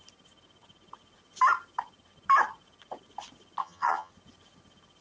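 Newborn Rafeiro do Alentejo (Portuguese mastiff) puppies, three days old, squeaking and whimpering. Three louder cries come about one and a half, two and a half and four seconds in, with small squeaks between: the cries of neonatal pups waiting for a feed.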